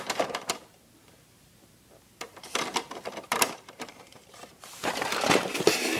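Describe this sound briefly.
Small plastic Littlest Pet Shop figures tapping and clattering on a hardwood floor and against a plastic toy playset, with hand-handling rustle; the clicks come in clusters.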